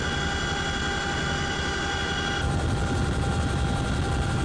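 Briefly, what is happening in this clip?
Cabin noise of a CH-47F Chinook twin-turbine, tandem-rotor helicopter in flight: a steady high whine of the turbines and transmission over a low rotor rumble. The sound changes abruptly several times.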